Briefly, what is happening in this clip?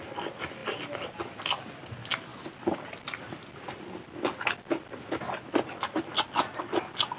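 Close-miked chewing of mutton curry and rice eaten by hand, with many short mouth clicks throughout.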